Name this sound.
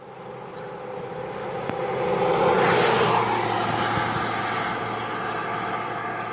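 car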